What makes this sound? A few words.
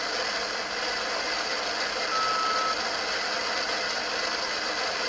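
radio static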